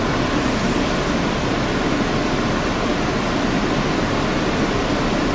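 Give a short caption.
Steady hiss and low hum inside an R160 subway car, with no clicks or changes.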